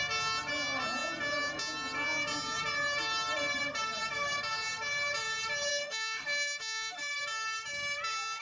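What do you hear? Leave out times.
Fire engine's two-tone siren sounding, switching back and forth between two notes.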